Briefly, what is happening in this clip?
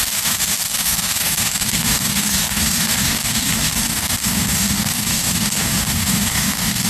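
Sirloin steaks sizzling and spitting in a very hot steel frying pan, just turned over onto their uncooked sides.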